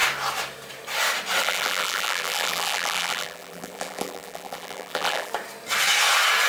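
Hands rubbing and sweeping across a floured wooden pastry board while pressing a ball of dough flat: a dry, scraping hiss in several long strokes.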